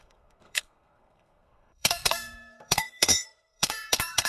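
A magazine is seated in a suppressed Shadow Systems XR920 9mm pistol and the slide is dropped, two sharp clicks. From about two seconds in comes a rapid string of about eight suppressed shots, each followed by a metallic ringing. The pistol is cycling reliably on a 20-pound recoil spring, closing the breech fine.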